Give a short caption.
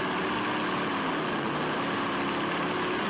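Simulated V8 engine sound from a Sense Hobby ESS-One sound module's speaker on a 1/10 RC buggy.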